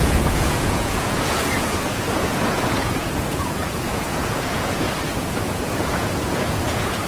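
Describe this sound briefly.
Storm at sea: a dense rush of heavy rain and wind with waves crashing over a ship's deck.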